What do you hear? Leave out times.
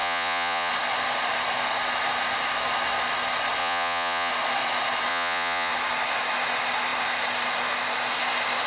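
Handheld electric heat gun running steadily, an even rush of hot air with a faint low hum, as it shrinks solder-seal heat-shrink tubing over spliced wires.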